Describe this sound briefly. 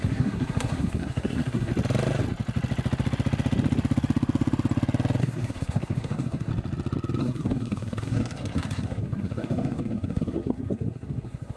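Triton 450 supermoto quad's engine revving up and down as it is ridden hard on loose dirt, its pitch rising and falling over and over.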